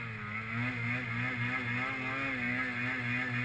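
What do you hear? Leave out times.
Polaris mountain snowmobile's two-stroke engine running at high revs under load in deep powder.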